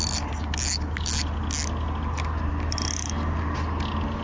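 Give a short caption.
Spinning reel being cranked to take up line, a steady mechanical whirring.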